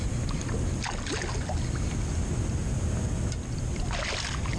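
Wind buffeting the microphone over a steady low rumble of water moving around a small inflatable kayak, with a few short splashy bursts about a second in and again around four seconds.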